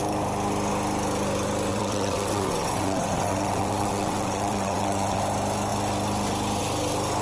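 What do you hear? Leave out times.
Craftsman walk-behind lawn mower's Briggs & Stratton Gold 150cc OHV single-cylinder engine running at a steady speed while cutting grass.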